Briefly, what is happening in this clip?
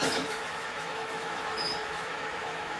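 Popcorn kernels popping in the kettles of two small countertop popcorn machines: scattered, irregular sharp pops over the steady hum of the machines running.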